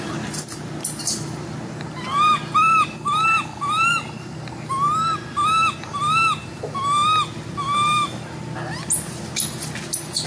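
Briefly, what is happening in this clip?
Infant long-tailed macaque crying.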